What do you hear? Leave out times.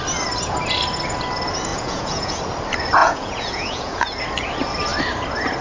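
Several birds calling and chirping: short rising and falling chirps and quick trills, over a steady background hiss.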